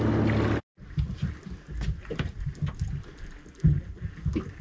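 A steady low hum, then after a brief dropout, irregular low knocks and sharp clicks from a fishing rod and reel being worked on a small boat as a hooked fish is reeled in.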